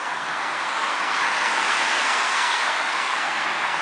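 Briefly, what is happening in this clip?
Road traffic noise from the bridge overhead.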